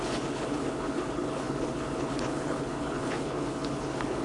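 Steady low hum with a faint constant tone running through it, and a short click near the end.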